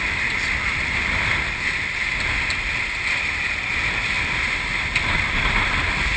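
Steady rush of water hissing past the hulls of an EDEL 35 sailing catamaran going fast on a reach, with wind buffeting the GoPro's microphone as a low rumble underneath.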